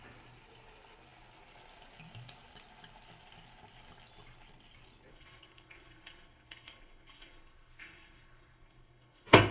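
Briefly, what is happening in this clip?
Wooden spatula stirring chopped vegetables and mutton in an open aluminium pressure cooker, with soft scraping and small knocks against the pot.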